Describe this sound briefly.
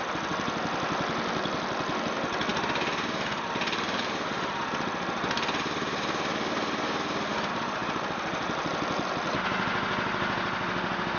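Predator single-cylinder gasoline engine on a Harbor Freight portable band sawmill running steadily at low throttle just after its first-ever start, which took four pulls.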